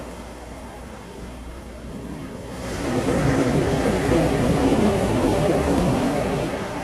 新城鄉順安村, Hualien County - Sound of the waves
Sound of the waves, Aircraft flying through, The weather is very hot
Zoom H2n MS+XY